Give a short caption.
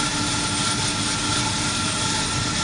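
Automatic band saw running: a steady machine hum carrying a few constant tones under a strong hiss. The hiss drops back and comes up again several times.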